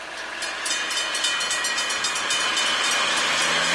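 Rail-mounted maintenance-of-way machine coming up the track, its engine and wheels growing steadily louder with fast, even clicking. The engine note rises in pitch near the end as it reaches the listener.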